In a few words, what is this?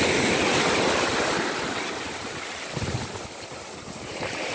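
sea waves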